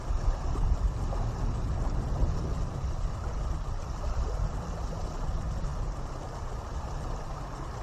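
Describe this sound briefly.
Wind buffeting the microphone in an uneven low rumble, over small choppy waves lapping on a gravel shore.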